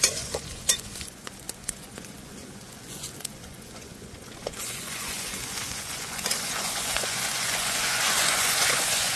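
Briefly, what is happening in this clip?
Sliced onions hitting hot oil in a steel kadai and sizzling hard from the first instant.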